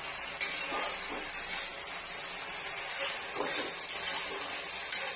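Onion-tomato masala frying in oil in a steel kadai: a steady sizzle with brief louder spurts now and then. The oil has separated from the masala.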